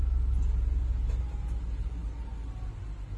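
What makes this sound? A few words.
vehicle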